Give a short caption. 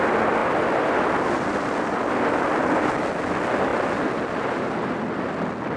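Wind rushing over the microphone of a supermoto motorcycle on the move, with the motorcycle's engine note rising and falling several times as it accelerates and shifts.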